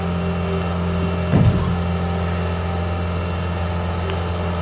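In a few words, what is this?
engine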